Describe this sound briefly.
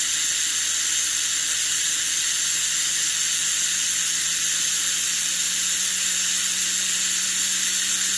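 Kamenstein World of Motion rocket teapot at the boil: steam hissing steadily from the stainless kettle as it drives the rocket spinning on the lid.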